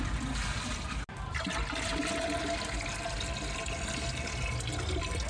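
Water pouring in a stream from a metal can's spout into an earthenware jar, splashing into the water already inside.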